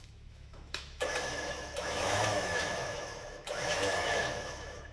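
Electric vehicle winch motor running under switch control, a steady motor whine with a high tone. It starts sharply after a click about a second in and runs in three stretches with brief stops between them.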